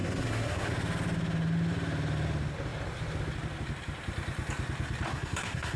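The 125 cc four-stroke engine of an ATV 125 Commander quad running as it pulls away. It revs up briefly about one and a half seconds in, then drops to a lower, pulsing run as it rolls off, with a few sharp clicks near the end.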